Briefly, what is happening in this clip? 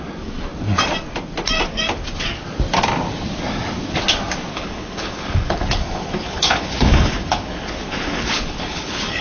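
Footsteps and tool handling in a workshop: scattered clicks and metal clunks as a breaker bar and socket are fetched and handled.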